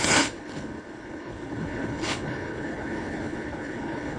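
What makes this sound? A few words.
welder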